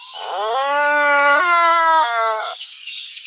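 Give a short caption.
Domestic chickens clucking in quick pulsed calls, over steady high-pitched chirping from small birds.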